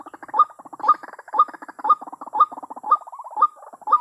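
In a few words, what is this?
waterhen call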